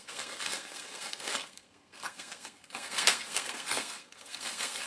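Plastic wrapping around a computer monitor crinkling as it is handled and pulled off, in irregular bursts with a quieter pause about two seconds in.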